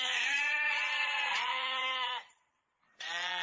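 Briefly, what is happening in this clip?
Sheep bleating: three long, wavering calls with short silent gaps between them.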